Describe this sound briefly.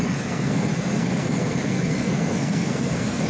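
Industrial bubble washing machine for vegetables running: its air blower drives bubbles through the stainless-steel tank, making a steady roar of churning, bubbling water.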